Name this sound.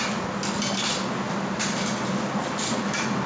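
crutches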